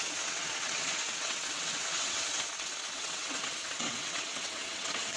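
Sliced onions and garlic paste sizzling steadily in hot oil in a non-stick frying pan, stirred with a steel spatula that clicks against the pan a couple of times, about four seconds in and near the end.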